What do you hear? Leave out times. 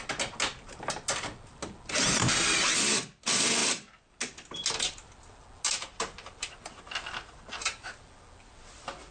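Side-mirror mounting bolts on a Ford F150 door being tightened down with a tool: scattered clicks and rattles.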